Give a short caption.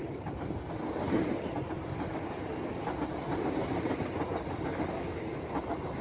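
A passenger train rolling past close by, its wheels clattering over the rails.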